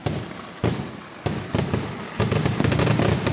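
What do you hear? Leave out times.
Kerala temple fireworks (vedikettu) finale: a dense, continuous barrage of firecrackers and fireworks bursts going off together.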